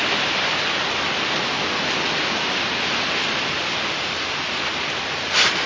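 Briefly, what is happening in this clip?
Surf washing onto a beach.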